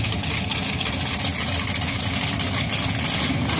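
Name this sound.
car engine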